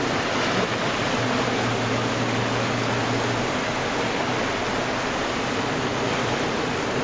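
Steady rushing of white water from river rapids below a waterfall.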